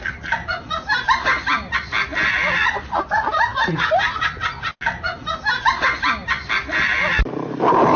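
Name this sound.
laughter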